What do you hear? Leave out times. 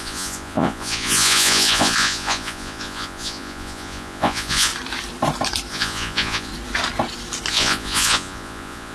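Notebook paper rustling and crinkling as hands turn, press and fold squared-paper pages, in irregular bursts with a few sharp clicks.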